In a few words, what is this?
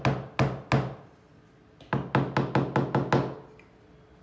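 tile installation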